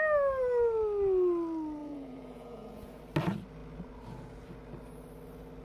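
A child's voice giving a long wail that slides steadily down in pitch and fades over about two and a half seconds, then a short loud vocal cry about three and a half seconds in.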